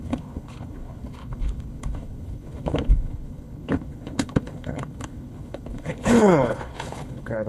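Scattered light clicks and taps from handling a breadboard, jumper wires and the camera on a workbench, with a brief voice sound about five and a half seconds in.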